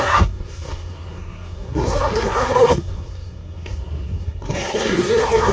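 Zipper on a Gazelle T4 hub tent's mesh window being run along its track three times, each pull about a second long, with a buzzing whine that wavers in pitch. The zipper slides smoothly.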